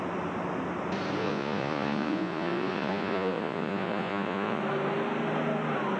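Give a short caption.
A city transit bus's diesel engine running as the bus drives past at close range, with steady street-traffic noise. The engine note shifts slightly as it moves.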